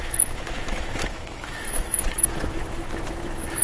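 RadMission 1 e-bike rolling over a crushed-granite path: the tyres crunch on the gravel and the bike, with no suspension to soak up the bumps, rattles and clicks in quick irregular ticks over a low rumble.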